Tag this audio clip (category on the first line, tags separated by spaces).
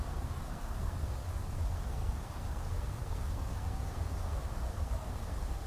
Soundscapes > Nature
raspberry-pi alice-holt-forest field-recording phenological-recording natural-soundscape soundscape meadow nature